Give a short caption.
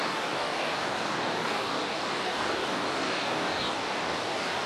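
Steady rush of running water, like a stream.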